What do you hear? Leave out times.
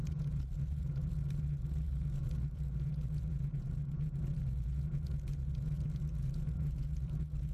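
Loud, steady low rumble of wind buffeting the microphone of a bike-mounted camera on a road bike descending at speed.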